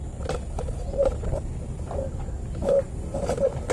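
Cello Kleeno spin mop's microfiber head pushed over wet ceramic floor tiles to soak up rainwater, giving short, irregular squeaks with a few sharp knocks in between.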